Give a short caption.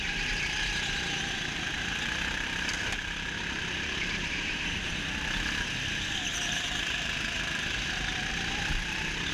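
Go-kart engine running hard, its pitch rising and falling again and again as the kart accelerates and lifts off through the corners, over a steady rushing noise.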